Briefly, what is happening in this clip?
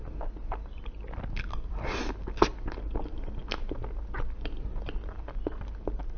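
A person biting into and chewing matcha mille crêpe cake, a steady run of small mouth clicks and smacks.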